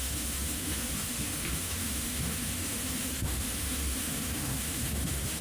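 Spaghetti sizzling steadily in oil and butter in a hot nonstick pan, with a couple of faint light ticks.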